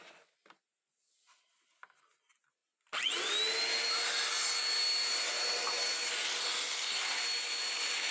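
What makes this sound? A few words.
vacuum cleaner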